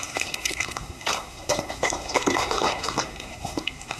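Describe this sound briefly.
A dog eating chicken soup from a ceramic bowl: lapping up the broth and chewing chunks of chicken, a close, rapid run of wet clicks and crunches with short pauses.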